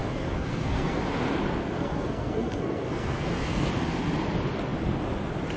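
Steady wind buffeting the microphone over waves washing in an ocean inlet.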